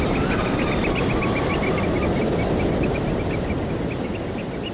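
Many birds calling in short, rapid chirps over a steady low rumble, all slowly fading out.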